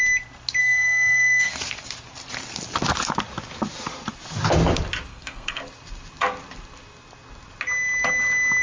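A Craftsman multimeter's continuity beeper sounds a steady high beep: twice briefly near the start, then continuously from near the end as the probes bridge the water heater's upper heating element, showing the element is good. Between the beeps come handling clicks and one louder thump about halfway.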